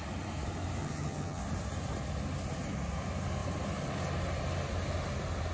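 Passenger hovercraft's engines and twin ducted propellers running at power as it moves off the shingle beach and out over the waves: a steady low drone over a rushing hiss of air and spray.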